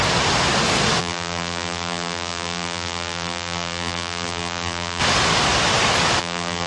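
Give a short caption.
Steady, even rushing of rain-fed waterfalls pouring off the cliffs.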